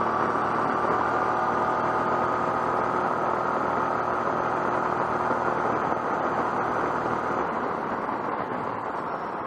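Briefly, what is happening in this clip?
Motorcycle underway on the open road: steady wind rush over the camera with the engine's drone underneath.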